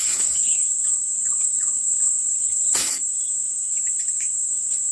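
Steady, high-pitched insect drone from the surrounding forest. A bird gives four short falling notes about a second in, and a single sharp click comes about three seconds in.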